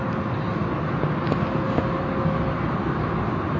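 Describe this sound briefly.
Steady rushing noise with a faint, even hum from automatic car wash equipment running.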